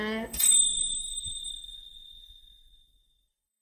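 A single bright, high ding, struck once about half a second in and ringing away over about two seconds, just after a voice's drawn-out 'quack' ends.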